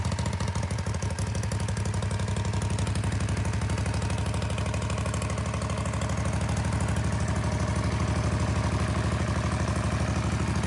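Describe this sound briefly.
Andover auxiliary power unit engine from a WWII B-29 bomber, running on a temporary fuel tank.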